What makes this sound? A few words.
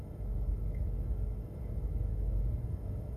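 jumper wire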